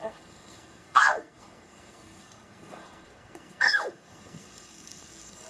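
Fidget spinner spun as hard as possible, giving a faint steady whir. Twice a short loud sound falls sharply in pitch, once about half a second in and again about three and a half seconds in.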